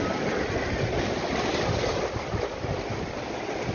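Rough sea surf breaking and washing over shoreline rocks: a continuous rush of water that swells and eases.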